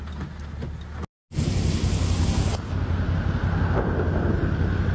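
Heavy rainstorm recorded on phone microphones: steady rain and wind noise with strong low buffeting. It cuts out briefly a little after a second in, then comes back louder.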